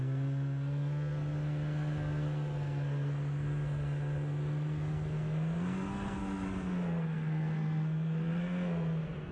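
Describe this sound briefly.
Arctic Cat 570cc two-stroke snowmobile engine running under throttle at a steady pitch.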